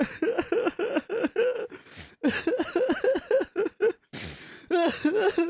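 A person crying: two runs of short, choppy sobs, about five a second, each broken by a sharp gasping breath in, then rising into a drawn-out wail near the end.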